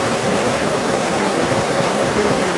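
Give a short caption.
Steady rush of a mountain stream cascading over rocks in a narrow gorge, an even, unbroken water noise.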